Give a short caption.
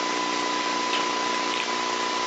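Steady hiss with a constant high tone and a low hum underneath, unchanging throughout: the background noise of an old videotape's soundtrack.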